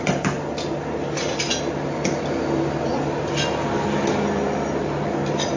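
Metal plates and brick pieces clinking and knocking together as they are packed around a tyre-press screw: a quick run of clicks at the start, then a few single clinks, over a steady low hum.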